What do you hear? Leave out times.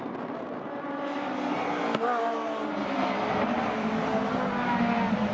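Aussie Racing Cars, small race cars with 1.3-litre Yamaha four-cylinder engines, running hard as a group passes.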